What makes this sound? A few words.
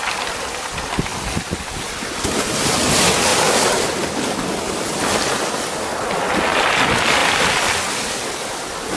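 sea waves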